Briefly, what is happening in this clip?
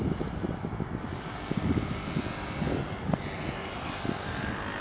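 Aircraft taking off.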